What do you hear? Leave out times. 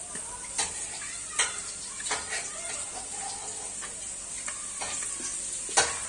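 Sponge cake batter being poured and scraped out of a stainless steel mixing bowl into a cake pan.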